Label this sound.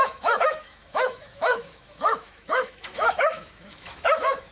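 dog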